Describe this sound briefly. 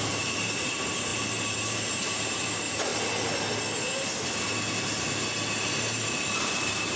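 Rebar cooling bed and roller table of a hot rolling mill running.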